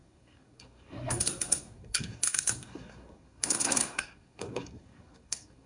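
Wallpaper mural paper crackling and rustling as hands work a cut edge of it, in three short bursts of dense clicks with a few single clicks near the end.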